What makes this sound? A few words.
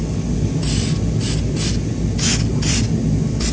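spray paint can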